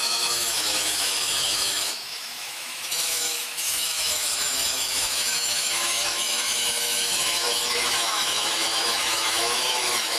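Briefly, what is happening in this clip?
Angle grinder cutting into the rusted steel of a riding-mower deck, throwing sparks; the motor's whine wavers in pitch as the wheel bites and eases.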